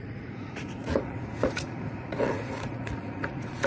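Kitchen knife slicing a cucumber lengthwise on a cutting board, with three sharp knocks of the blade hitting the board: about a second in, half a second later, and near the end.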